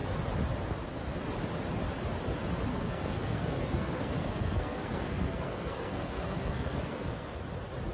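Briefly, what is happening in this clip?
Steady, unbroken rush of a swollen, muddy river in spate, its floodwater churning over itself.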